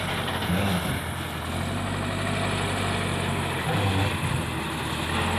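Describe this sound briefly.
Diesel engines of a Swaraj tractor and a JCB backhoe loader running close together, a steady low engine hum.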